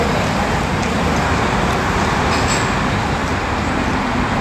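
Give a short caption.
Steady rushing background noise.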